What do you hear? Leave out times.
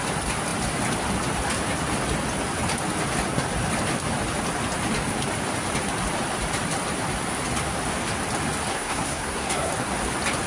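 Heavy rain falling steadily on a street, with water running off a roof edge.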